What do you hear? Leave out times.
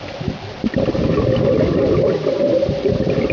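Underwater bubbling gurgle, the exhaled air of a scuba diver rising past the camera.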